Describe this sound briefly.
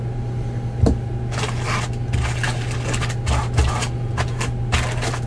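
A stack of freshly unpacked trading cards being handled in the hand, the cards sliding and rustling against each other in short spells.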